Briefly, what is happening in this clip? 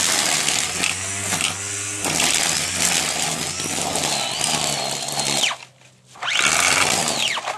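Brush cutter (lawn trimmer) running.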